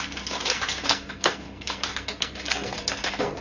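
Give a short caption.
Rapid, irregular clicking and crinkling as a paper-and-foil packet of caramel flan mix is handled and opened over a metal saucepan.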